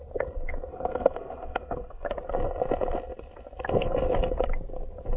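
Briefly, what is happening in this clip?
Muffled underwater sound of river current rushing past an action camera held below the surface, with frequent irregular knocks and clatter.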